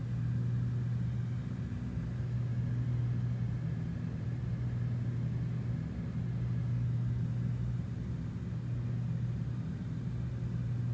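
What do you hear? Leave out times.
Cabin drone of a Cessna 402C in cruise descent: its twin turbocharged six-cylinder piston engines and propellers running steadily as a loud, low hum.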